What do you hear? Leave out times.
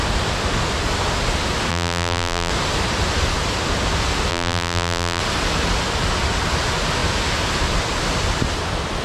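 Steady rushing of falling water from waterfalls.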